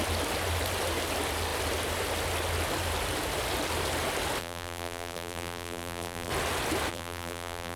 Dunmurry, Lisburn, Reino Unido - Dunmurry water stream
A little water stream running down close by Dunmurry Industrial State
County Antrim, UK, 17 March